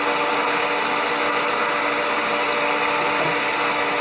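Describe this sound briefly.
Metal lathe running while cutting a 5/8-18 thread on a small turned part: a steady machine hum with several fixed whining tones.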